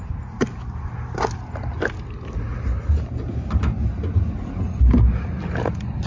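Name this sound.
disc golf chains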